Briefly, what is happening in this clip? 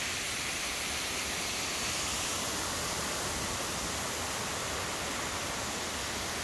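Waterfall and raging river: a loud, steady rush of fast-flowing white water.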